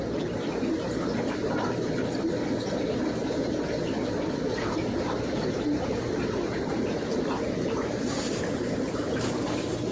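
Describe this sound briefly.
Steady running and splashing water from aquarium filtration in a room of fish tanks.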